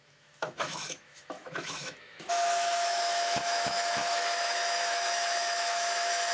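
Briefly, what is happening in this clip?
A Macma thickness planer runs steadily with a whining hum.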